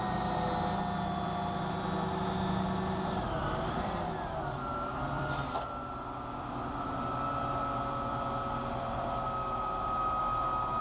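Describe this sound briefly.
Propane-fuelled engine and hydraulics of a Hoist F400 heavy-capacity forklift running steadily, with a sustained whine over the engine note.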